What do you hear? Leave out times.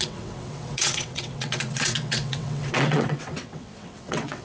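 Mosin-Nagant bolt-action rifle being loaded: scattered metallic clicks, ticks and small rattles as cartridges are handled and pressed into the open action, with the bolt worked before the rifle is brought up to aim.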